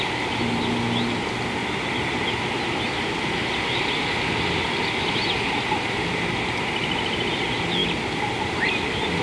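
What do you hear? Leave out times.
Steady outdoor background hiss with many brief, high chirps of birds scattered across it, and a low hum that fades in and out several times.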